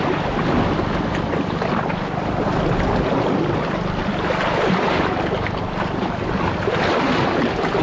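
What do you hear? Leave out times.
Sea waves washing and splashing against a rocky shoreline, surging several times, with wind on the microphone.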